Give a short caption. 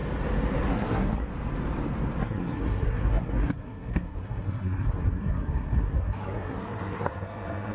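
Road traffic noise from passing cars.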